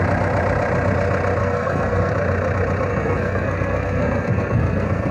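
Fishing boat's engine running steadily: a constant low hum with a mid-pitched drone over it.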